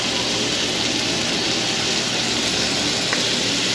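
80/20 ground chuck burger patties sizzling steadily in a hot 20-inch Lodge cast iron skillet, with one light tick about three seconds in.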